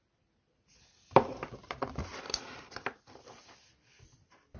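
Handling noise from a card and its wooden stand: after a second of silence, a few sharp knocks and clicks with rustling, then fainter rustles.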